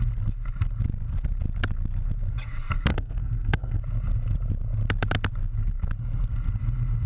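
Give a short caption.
Mountain bike riding fast down a rough dirt trail, heard from a camera on the front fork: a steady heavy rumble of wind and tyre on the ground.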